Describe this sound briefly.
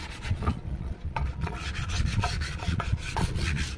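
Wooden speargun stock being hand-sanded with cloth-backed sandpaper, in rapid back-and-forth rubbing strokes that smooth and round off the edges.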